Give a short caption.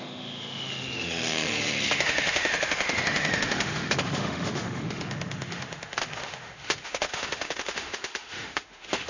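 Fireworks going off.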